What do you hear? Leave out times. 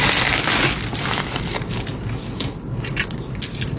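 Bubble wrap crinkling and crackling in irregular bursts as it is pulled and unwound from a parcel by hand, with taped plastic tearing loose now and then.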